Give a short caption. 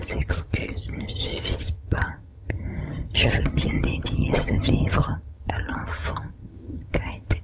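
Close-miked whispering of a French text read aloud, broken by many small clicks, with a soft makeup brush sweeping over a book page.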